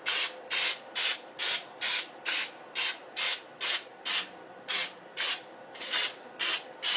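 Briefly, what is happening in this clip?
Aerosol canola oil cooking spray hissing.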